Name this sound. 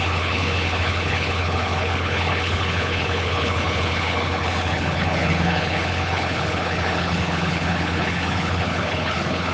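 combine harvester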